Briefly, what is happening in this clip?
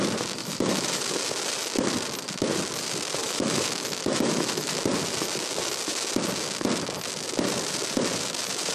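Boneshaker 1.3G firework cake firing a continuous barrage: repeated launch thumps and crackling bursts.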